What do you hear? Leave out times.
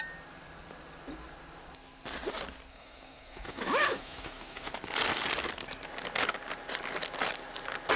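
A steady high-pitched trill of night insects runs throughout, with clicks and clinks of metal camp cookware being handled.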